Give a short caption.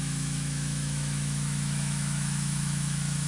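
A machine running with a steady low hum that holds one pitch throughout.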